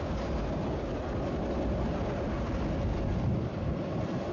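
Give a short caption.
Long freight train of autorack cars rolling past close by.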